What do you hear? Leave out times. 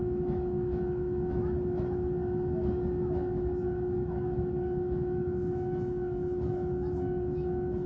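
Steady electrical hum of a stopped Izuhakone Railway 5000 series electric train's onboard equipment, heard inside the car.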